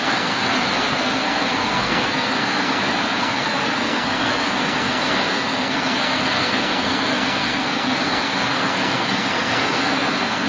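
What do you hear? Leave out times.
Machinery on a fruit drying processing line running steadily. It makes a continuous dense hum and hiss with a faint high whine, unchanging throughout.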